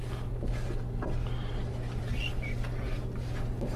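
Wooden spoon stirring a thick butter-and-flour roux in a nonstick pan: soft scraping with a few light knocks of the spoon against the pan, over a steady low hum.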